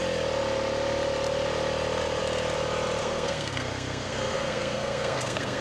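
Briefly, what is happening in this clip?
Honda Rubicon 520 ATV's single-cylinder engine running as the quad is ridden along a dirt track, its pitch rising and falling with the throttle.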